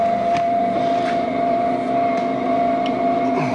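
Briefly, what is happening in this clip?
Steady electric motor hum with a constant mid-pitched whine, and a few faint clicks and knocks as the dough divider rounder's bar is lifted.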